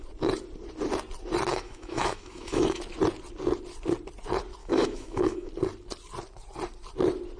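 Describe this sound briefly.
Close-up crunching and chewing of mouthfuls of shaved ice and hard ice chunks.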